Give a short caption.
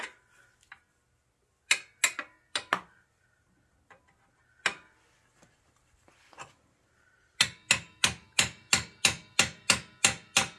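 Hammer striking metal at a motorcycle's rear wheel assembly: a few scattered taps.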